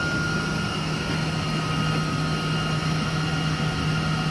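A steady low hum with a faint high whine over a light hiss, even and unchanging, with no distinct events.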